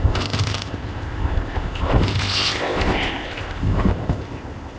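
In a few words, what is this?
fishing reel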